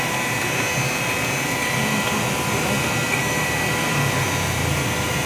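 CNC router running steadily: an even machine noise with a constant high whine.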